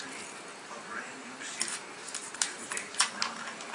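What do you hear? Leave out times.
A plastic ball rolling and knocking around the track of a circular cat track toy as a cat bats at it, giving irregular light clicks and taps.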